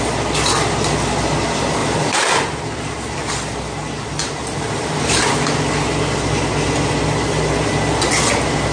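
Steel spatula scraping and clinking against an aluminium kadhai as besan is stirred and roasted in ghee. A few sharp metallic clinks, the loudest about two and a half seconds in, over a steady low hum.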